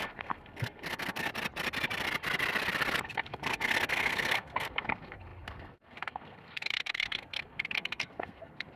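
Handsaw cutting wood, with a long run of quick rasping strokes, a pause about four and a half seconds in, then a shorter run of strokes near the end.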